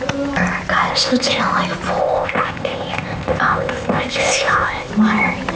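A person whispering quietly, with a few soft clicks from handling.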